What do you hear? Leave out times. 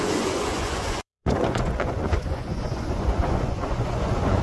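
Storm wind buffeting the microphone.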